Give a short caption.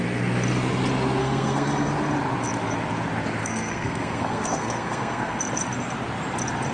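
Street traffic at an intersection.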